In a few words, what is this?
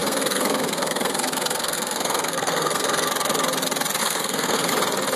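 tractor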